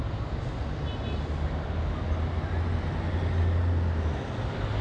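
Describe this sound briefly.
Road traffic noise.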